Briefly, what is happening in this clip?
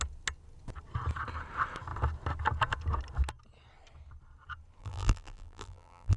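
Handling noise from the air rifle and its scope camera.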